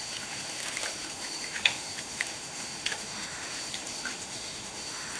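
Hands working soap in a glass bowl of water, with a few small, sharp splashes and sloshes, the loudest about two seconds in.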